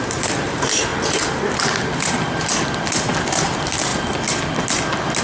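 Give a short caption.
Marching footsteps of uniformed firefighters in dress shoes on concrete.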